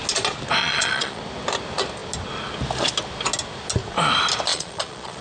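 A hand wrench clicking and scraping on the metal mounting bracket and bolts of a motorcycle windshield as the bolts are tightened: a string of sharp metallic clicks, with two short rasping stretches about half a second in and again about four seconds in.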